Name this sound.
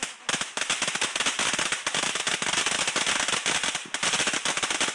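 firecracker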